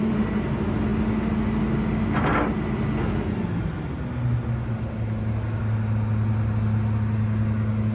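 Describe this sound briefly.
Garbage truck's diesel engine idling.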